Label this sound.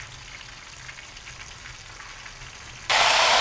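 frying oil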